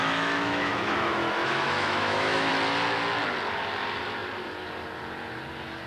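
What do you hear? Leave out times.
Drag-racing cars' engines running hard at the starting line.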